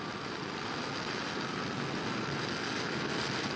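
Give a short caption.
Heavy wind rush and motorcycle engine noise picked up by a helmet-mounted microphone as the bike accelerates to highway speed, around 120 km/h into a strong headwind.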